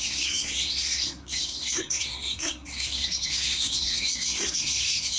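Small parrot's rattling, wheezy breathing, the 'khur khur' sound, with a few faint squeaks. The keeper takes it as the sign of a respiratory cold (nazla).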